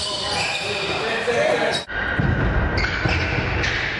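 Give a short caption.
A basketball bouncing on a hardwood gym floor during a game, with players' voices calling out, all echoing in the gymnasium.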